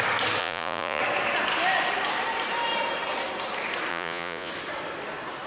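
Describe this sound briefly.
Basketball bouncing on a gym floor during play.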